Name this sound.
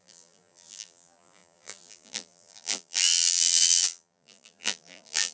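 power screwdriver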